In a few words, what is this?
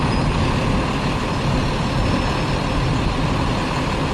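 truck engine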